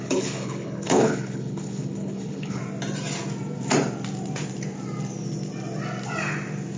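Metal spatula clacking and scraping against an iron tawa as a paratha is pressed and flipped, with loud sharp clacks about half a second in and again about three and a half seconds in, and lighter knocks at the start and near the end. A steady low hum runs underneath.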